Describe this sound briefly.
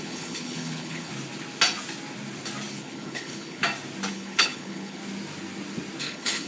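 Two small dogs play-fighting: scuffling with several sharp clicks.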